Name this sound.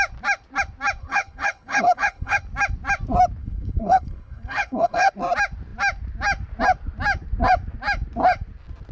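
goose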